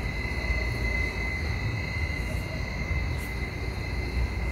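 Outdoor background noise: a steady high-pitched whine over a low rumble.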